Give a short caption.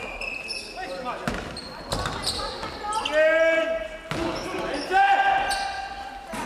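Live basketball game sound in a large gym hall: a ball bouncing on the wooden court, with players' voices calling out on court. The calls come in short bursts and sharp knocks are scattered throughout.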